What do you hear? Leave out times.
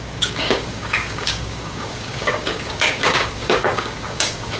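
Close-miked eating sounds: scattered sharp mouth clicks and lip smacks with quiet chewing as fried croaker fish is picked off the bones and sucked from the fingers.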